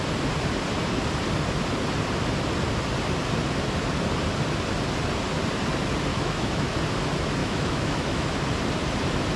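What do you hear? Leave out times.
Waterfall: steady rushing of falling water.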